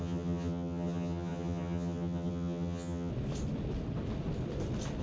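Gale-force wind and sea heard from inside a sailing catamaran's enclosed helm, a loud, steady low rumble without let-up, with a few faint high clicks around the middle.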